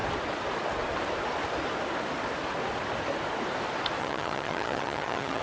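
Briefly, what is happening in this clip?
Shallow stream running over a rocky riffle: a steady rushing of water.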